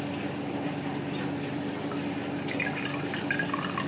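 Cold-brew coffee trickling and dripping through a paper-towel-lined mesh sieve into a pitcher, the drips thickest in the second half, over a steady low hum.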